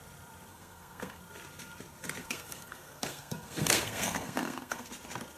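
Soft, scattered rustles and scuffs of a nylon play tent's fabric being moved, with a louder rustle about three and a half seconds in.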